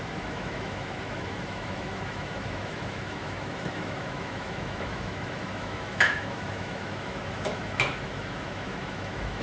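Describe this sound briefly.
A pot of soup boiling on a lit gas stove gives a steady low rushing noise, with a few sharp knocks of a plastic ladle against the pot.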